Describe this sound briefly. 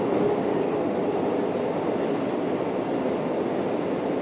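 MTR M-Train electric multiple unit running out of an underground station platform.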